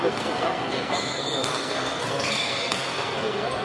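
Badminton rally on an indoor court: sharp knocks of rackets hitting the shuttlecock and high squeaks of shoes on the court floor, several times. Underneath is a steady hubbub of voices and play echoing around a large hall.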